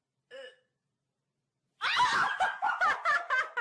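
A brief kitten meow, then about halfway through a person bursting into loud, high-pitched laughter in a quick run of about eight bursts.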